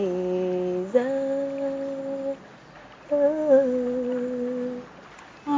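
A woman's voice humming long, held wordless notes, each lasting a second or more, with short breaks between them and a quieter pause near the middle; the pitch steps up slightly after the first note.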